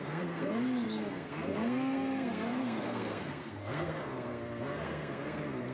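Snowmobile engine revved up and down over and over, its pitch rising and falling about once a second, as the sled churns, tipped and stuck in deep powder snow.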